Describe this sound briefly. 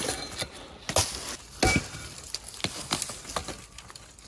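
Hatchet chopping a dead branch into lengths.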